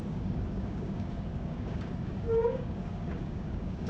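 Steady low rumbling hum of room background noise, with a brief pitched sound about two and a half seconds in.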